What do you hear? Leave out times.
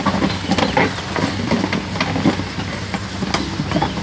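Inflated latex balloons rubbing and squeaking against each other and against hands as they are twisted together into a cluster, in irregular short squeaks and clicks.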